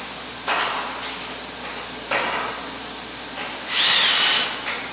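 Power drill spinning in one short burst of just under a second, its whine shifting in pitch, after three short knocks.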